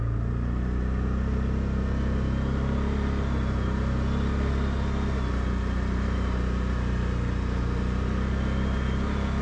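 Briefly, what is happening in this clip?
ATV engine running under way.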